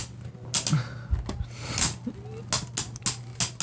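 Two Beyblade Burst spinning tops, Cosmo Dragon and Bushin Ashura, clashing in a plastic stadium: a string of sharp, irregular clacks as they strike each other, coming faster near the end, over a steady low hum.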